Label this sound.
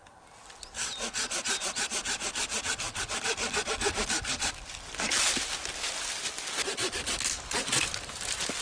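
hand saw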